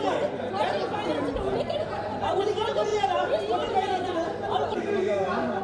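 Several men talking over one another at once, a babble of overlapping voices.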